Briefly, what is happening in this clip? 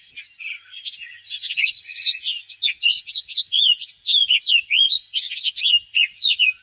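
Eurasian blackcap singing.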